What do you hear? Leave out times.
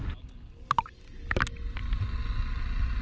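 Wind and water noise on the microphone aboard a small inflatable dinghy, with voices.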